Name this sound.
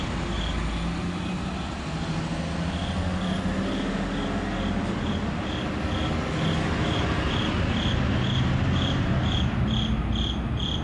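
cricket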